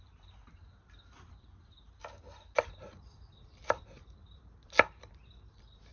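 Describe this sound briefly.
Kitchen knife chopping carrot on a wooden cutting board.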